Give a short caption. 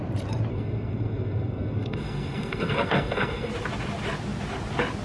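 Metal chopsticks and a spoon tapping and scraping on a ceramic plate while grilled fish is picked apart: sparse light clinks over a steady low hum.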